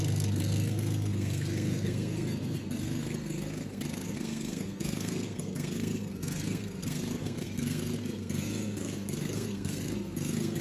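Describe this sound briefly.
Gas-powered walk-behind lawn mower running steadily while cutting grass, with light ticks of clippings and debris against the deck.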